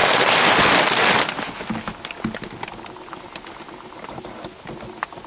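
A burst of rustling and crinkling lasting about a second and a half, then faint scattered ticks and taps, typical of someone handling things and moving through a cluttered room.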